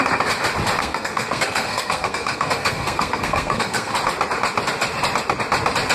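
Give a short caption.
Passenger coaches of an express train passing close by at speed, their wheels clattering steadily over the rail joints.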